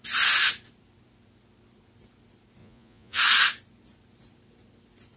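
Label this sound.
hairspray can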